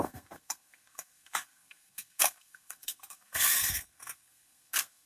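Clear plastic packaging being handled and crinkled, in a string of short crackles and clicks, with a longer rustle about three and a half seconds in.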